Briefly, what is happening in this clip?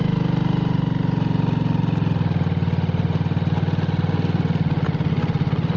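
Petrol motorcycle engine running steadily while being ridden, heard from the rider's seat.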